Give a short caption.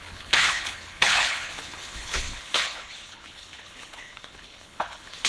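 A bamboo stalk being chopped with a blade.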